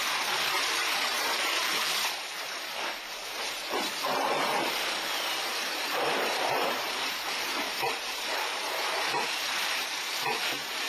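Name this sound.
fire hose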